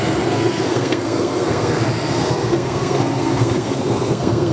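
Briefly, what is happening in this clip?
Aircraft engine running at the airport: a steady drone with a higher whine that slowly rises and falls.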